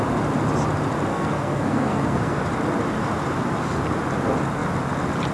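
De Havilland Canada DHC-2 Beaver floatplane climbing out just after take-off, its engine and propeller making a steady drone.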